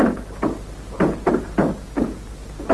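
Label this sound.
knocking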